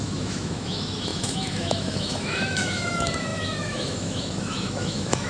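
Animal chirping: a run of short high chirps repeated about three times a second for several seconds, with two falling whistle-like calls in the middle, over a steady background hiss.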